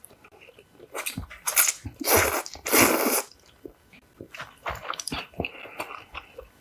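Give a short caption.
Close-up eating sounds of spicy instant ramen: wet chewing and smacking, broken by several long slurps of noodles.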